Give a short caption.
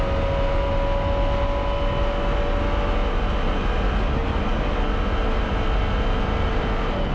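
BMW E30 Spec race car's straight-six engine at high revs under full throttle, heard from inside the cockpit, its pitch climbing slowly as the car gathers speed.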